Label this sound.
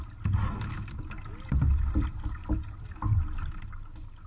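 kayak paddle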